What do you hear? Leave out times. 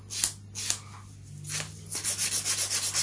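240-grit hand nail file rasping back and forth over a resin-and-wrap artificial nail, filing off the excess length.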